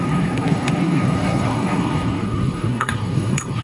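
Two sharp metallic clinks about half a second apart near the end, from a hand tool knocking against the metal blade and mount of a brush cutter's head, over a steady low background rumble.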